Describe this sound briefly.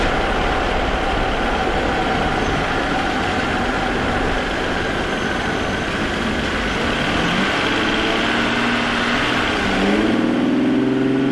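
Vauxhall Omega's 3.2 24-valve V6 (Y32SE) with K&N air filter and custom exhaust, heard close to the intake in the engine bay, running at a steady cruise over road noise.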